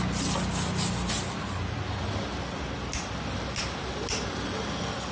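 Three short, sharp clicks a little over half a second apart, about three seconds in, over a low hum that fades out early.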